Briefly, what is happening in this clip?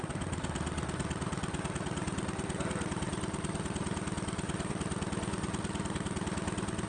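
Predator 212 single-cylinder go-kart engine running steadily with a small turbocharger plumbed onto its exhaust, on a first test run of the turbo's oil system.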